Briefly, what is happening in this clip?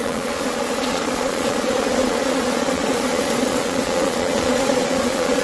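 A steady, even buzzing drone.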